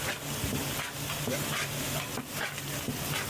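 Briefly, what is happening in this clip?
Food sizzling on a hot griddle while metal utensils scrape and clack against it.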